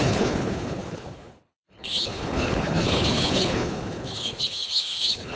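Wind buffeting the microphone, with birds chirping in short repeated bursts over it. The sound drops out completely for a moment about one and a half seconds in, then the wind and chirps carry on.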